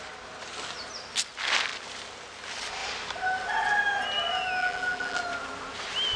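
A rooster crowing: one long drawn-out crow about two and a half seconds in, with a shorter falling call near the end. A short rustling clatter about a second in is the loudest moment.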